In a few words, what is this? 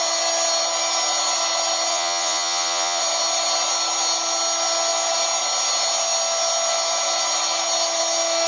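CNC spindle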